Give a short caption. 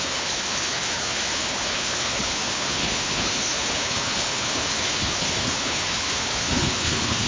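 Torrential rain falling steadily in a thunderstorm, a dense even hiss.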